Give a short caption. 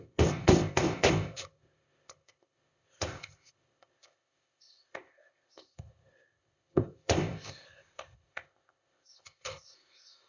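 Hammer blows on a screwdriver held against the fuel pump's locking ring on a Jaguar XK8 fuel tank, knocking the ring round to tighten it. The knocks come in quick bursts of several blows, with single knocks and pauses between.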